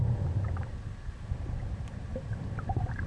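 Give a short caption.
Muffled underwater sloshing and rumbling picked up by a compact camera sealed in a soft waterproof bag, swelling and easing irregularly, with scattered faint clicks.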